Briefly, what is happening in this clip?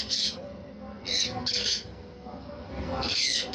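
Young African grey parrots squawking in bunches of short, harsh, hissy calls.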